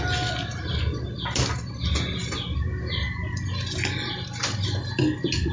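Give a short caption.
Small birds chirping over and over, with a few sharp clicks and knocks.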